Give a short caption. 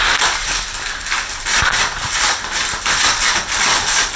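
Large foil number balloon crinkling and rustling as a toddler grips and pushes it, with a few sharp crackles at irregular moments.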